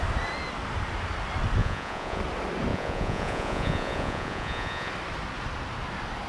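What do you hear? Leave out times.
Small Gulf waves washing onto a sandy beach in a steady surf wash.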